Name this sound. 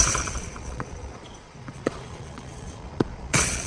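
ball machine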